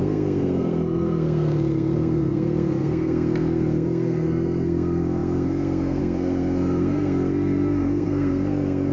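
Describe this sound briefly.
Motorcycle engine running continuously while riding.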